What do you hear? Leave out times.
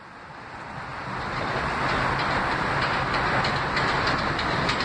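New York City subway train of R160-series cars approaching on an elevated track.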